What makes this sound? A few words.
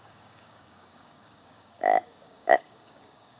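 deer call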